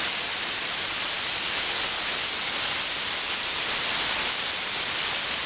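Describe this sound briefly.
Loud, steady hiss, even throughout, with no distinct knocks, clicks or tones.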